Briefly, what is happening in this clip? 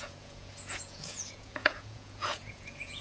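A 1950s Coricama Italian army slip-joint pocket knife being handled and its stiff can-opener tool pried open, giving a few short sharp clicks.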